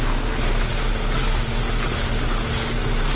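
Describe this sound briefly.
A 4x4 driving slowly along a rough, muddy lane: a steady engine drone, wind buffeting the microphone, and scattered knocks and clicks as the vehicle goes over stones and ruts.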